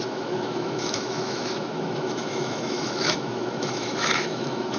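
Flat edge of an electric hot knife rubbing and scraping across a styrofoam block to roughen its surface: a quiet scratchy rubbing with a few brief, sharper strokes.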